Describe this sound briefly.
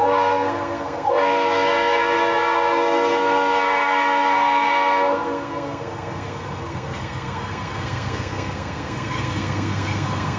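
Conrail diesel locomotives' air horn sounding a chord of several notes in two blasts: a short one.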